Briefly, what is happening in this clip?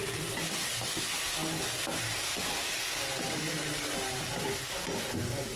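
Diced pork belly sizzling in a hot nonstick wok as a wooden spatula stirs it, with a steady hiss and irregular light knocks and scrapes of the spatula on the pan.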